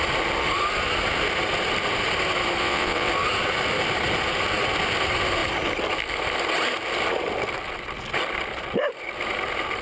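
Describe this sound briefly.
Onboard sound of an HPI Mini Trophy RC truck with a Velineon VXL-3s brushless electric system driving fast: a steady loud whine from the motor and gears over tyre and road noise, heard from the truck itself.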